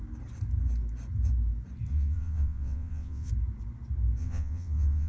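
Someone writing by hand: short scratchy strokes and small taps at an uneven pace, with dull low bumps in between.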